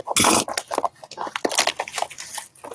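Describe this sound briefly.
Plastic wrap on a sealed trading-card box crinkling and tearing as it is unwrapped, with irregular scrapes and light knocks of the box against the table.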